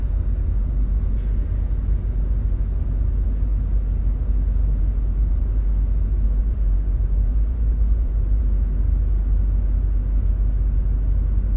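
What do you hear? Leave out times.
Inside an RER commuter train carriage standing at a station: a steady low rumble from the train.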